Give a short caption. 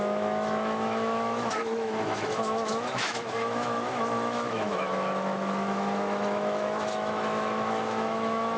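Volkswagen Golf II GTI 16V rally car's 16-valve four-cylinder engine heard from inside the cabin, pulling hard through the gears.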